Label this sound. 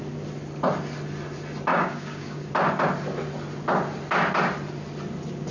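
chalk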